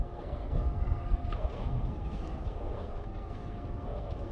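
Steady hum aboard a fishing boat, a faint even whine over a low rumble, with a few light handling knocks.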